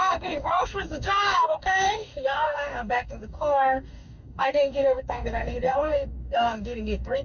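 A woman talking to the camera; speech only.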